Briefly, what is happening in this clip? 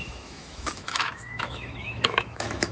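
Walnut shells crackling and clicking as kernels are picked out by hand, a scatter of small sharp clicks.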